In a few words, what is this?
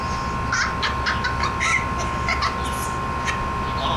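voices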